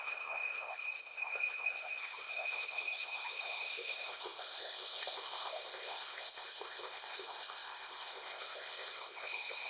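Rainforest frogs calling: a short high call repeats about three times a second, over a dense chorus of other calls. A steady high trill runs alongside and stops a little before halfway.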